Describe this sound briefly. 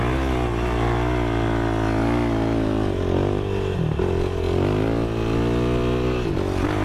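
Yamaha YFZ450R sport quad's single-cylinder four-stroke engine running hard under riding, its pitch rising and falling with the throttle and shifting in steps through gear changes.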